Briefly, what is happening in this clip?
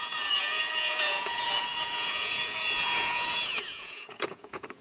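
A few sharp knocks.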